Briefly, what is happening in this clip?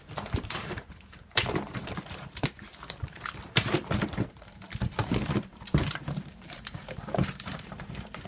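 Paper and plastic rustling and crinkling, with irregular knocks and crackles, as a small dog scrambles around inside a plastic bin of wrapping-paper rolls.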